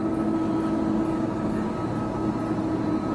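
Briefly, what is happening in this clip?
Steel coil slitting line running: slit metal strips feeding through the strip separator and winding onto the recoiler, a steady mechanical drone with constant whining tones.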